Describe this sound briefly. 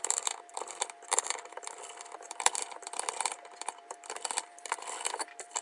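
Precision screwdriver backing out small screws from an aluminium shield plate: faint, irregular metallic clicks, ticks and light scrapes, with a faint steady tone underneath.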